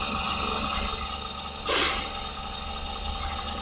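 Steady room tone with a faint electrical hum, broken about halfway through by one short, noisy breath through the nose.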